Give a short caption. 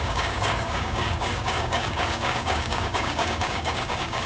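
Shaving brush swirling thick lather over stubble on the face: a faint, fast, scratchy rubbing of wet bristles.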